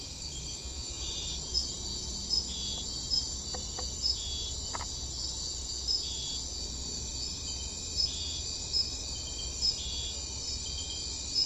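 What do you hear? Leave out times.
Chorus of crickets and other insects: a steady high trill of several overlapping callers.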